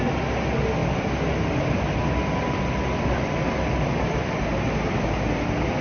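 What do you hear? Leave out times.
Steady rush of running water, an even hiss with no breaks.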